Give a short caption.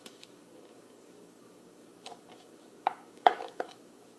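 Thin plastic cup being handled and pierced with a thumbtack: scattered faint ticks and a few sharp plastic clicks.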